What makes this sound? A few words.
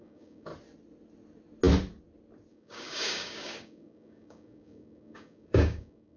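footstep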